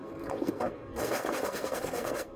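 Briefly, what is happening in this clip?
Steel wire brush scrubbing slag off a fresh stick weld on thin steel square tube, in two bouts of fast strokes.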